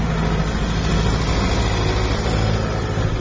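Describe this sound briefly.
Kubota MU5002 4WD tractor's four-cylinder diesel engine running steadily under load as it pulls a cultivator through the soil.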